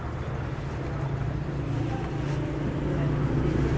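A motor vehicle engine running steadily close by, growing louder toward the end.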